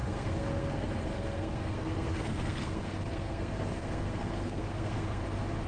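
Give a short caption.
Scania OmniCity N230UD double-decker bus heard from inside the saloon while under way: a steady low diesel engine drone with road noise and rattling of the interior fittings.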